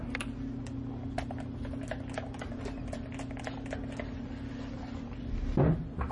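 Light, irregular clicks and taps from a handheld camera being handled and moved, over a steady low hum, with a louder bump about five and a half seconds in.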